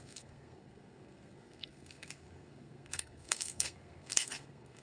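Semi-floam slime packed with foam beads and marshmallow beads being squeezed by hand, giving a few short, crunchy crackles about three to four and a half seconds in after a near-quiet start.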